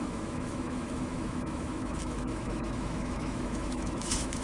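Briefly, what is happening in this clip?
Steady drone of a solder fume extractor's fan running, with a few faint small clicks now and then.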